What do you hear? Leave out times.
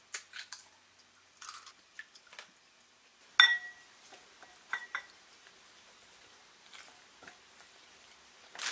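Sounds of making tempura batter: a few sharp ringing clinks of a measuring cup against a bowl, and batter being stirred.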